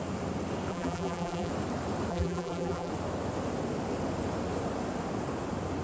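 Sea surf washing steadily over a rocky shore, a continuous even rush.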